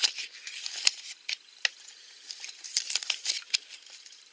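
Thin plastic blind-bag wrapper crinkling as it is handled, with scattered small clicks and taps. The crinkling is busiest in the first second or so, then thins to occasional ticks.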